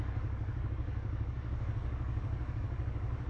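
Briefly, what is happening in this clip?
Suzuki GSX-R motorcycle engine idling steadily while the bike stands still, heard from the rider's helmet with a strong, even low engine note.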